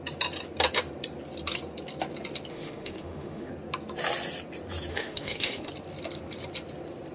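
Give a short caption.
Spoon and chopsticks clicking and scraping against ceramic bowls and plates, in scattered short strikes, with close-up chewing in between.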